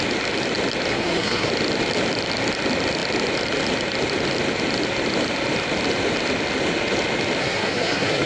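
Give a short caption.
Buell 1125R's V-twin engine running steadily at cruising speed, mixed with the rush of wind and road noise.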